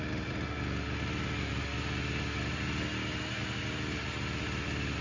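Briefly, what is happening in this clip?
Sican 52cc two-stroke outboard engine running steadily on a test run after its drive shaft was shortened.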